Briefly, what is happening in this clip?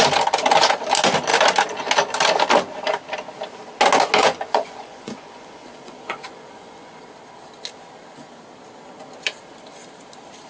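Sizzix Big Shot die-cutting machine being hand-cranked.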